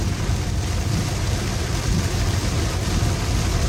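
Inside a car driving through a heavy downpour: steady noise of rain on the car and tyres on the wet road over a low engine and road rumble.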